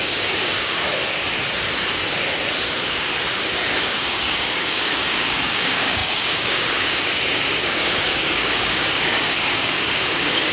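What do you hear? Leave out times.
Steady rushing water, an even hiss with no let-up, growing slightly louder.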